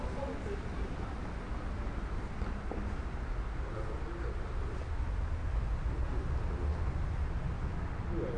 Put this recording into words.
A real-time journey on the London Underground from the East End at Bethnal Green to the main line Terminus at Paddington. Recorded with a Sound Devices Mix Pre 3 and 2 Beyer lavaliers.